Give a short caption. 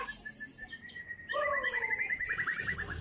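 White-rumped shama (murai batu) singing: a fast string of short repeated notes that quickens and climbs a little in pitch, broken by three lower falling whistles and sharp high notes.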